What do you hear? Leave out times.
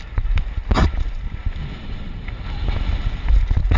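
Wind buffeting a helmet-mounted GoPro over the rumble of a mountain bike rolling fast down a dirt trail, with a few sharp knocks from the bike over bumps.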